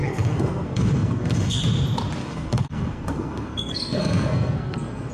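Basketball dribbled on a hardwood gym floor, a few sharp bounces, with short high squeaks of sneakers on the floor.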